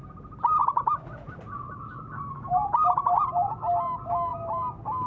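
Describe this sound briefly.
Zebra dove (perkutut) cooing.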